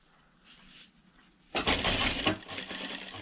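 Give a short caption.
Sewing machine stitching two layers of cotton mask fabric in short runs.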